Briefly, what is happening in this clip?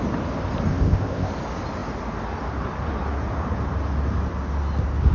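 City street ambience heard while walking, with vehicle engine and traffic noise.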